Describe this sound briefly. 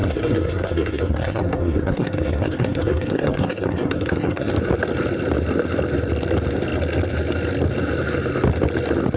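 Mountain bike riding fast down a dirt singletrack, heard from a bike- or rider-mounted camera: steady rumble of tyres on dirt and rushing air, with frequent rattles and knocks from the bike hitting bumps and roots.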